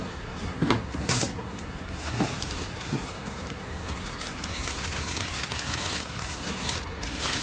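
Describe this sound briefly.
Plastic packaging crinkling and rustling as plastic-wrapped gym equipment is handled and lifted out of a cardboard box, with scattered sharp knocks.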